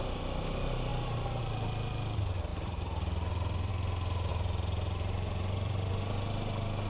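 Kawasaki Ninja 300's parallel-twin engine running at low speed up a steep stone-paved climb, with a steady low hum that gets stronger about two and a half seconds in.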